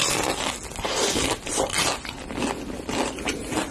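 Biting into and chewing a cheese corn dog coated in crispy fried potato cubes: a dense run of crunches and crackles.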